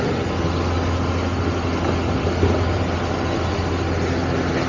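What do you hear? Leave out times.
Towboat's twin outboard motors running steadily, an even engine hum.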